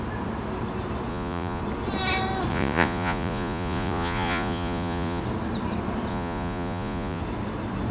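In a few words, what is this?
cat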